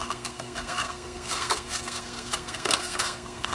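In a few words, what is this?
paper handling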